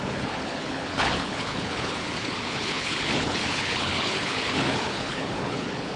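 Steady noise of a car assembly hall, a hiss with no clear tones. A single sharp knock comes about a second in, and the hiss swells for a couple of seconds midway.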